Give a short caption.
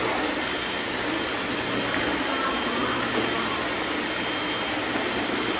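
Several robot vacuums, among them an iRobot Roomba, running together as they sweep a bare concrete floor: a steady whir of motors and brushes with a thin high whine.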